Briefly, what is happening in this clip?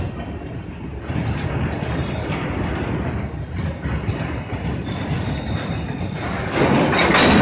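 Wheels of BTPN petroleum tank wagons rolling past on the rails, clattering over the rail joints.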